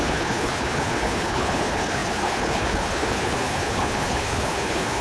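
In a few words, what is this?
stream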